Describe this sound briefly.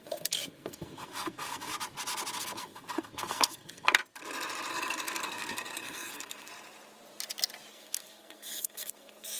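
Cordless drill-driver running screws into a wooden sled fence.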